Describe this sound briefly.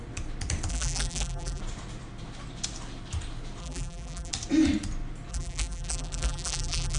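Typing on a computer keyboard: a run of irregular key clicks.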